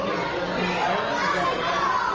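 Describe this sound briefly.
Indistinct overlapping chatter of children and adults talking.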